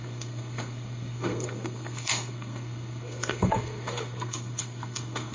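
Light, scattered tapping and clicking of a dye ink pad being tapped onto a stamp and the stamp being handled and pressed, with one sharp click about two seconds in and a quick cluster of knocks around four seconds.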